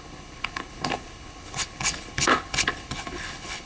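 Hobby knife and fingertips working carbon-fibre vinyl wrap around a laptop-lid logo: a scatter of small scratches and clicks, the loudest about two and a half seconds in, with a soft rubbing hiss near the end.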